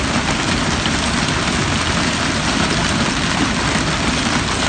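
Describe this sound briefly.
Severe hailstorm: a loud, steady, dense clatter of hailstones and heavy rain striking hard surfaces.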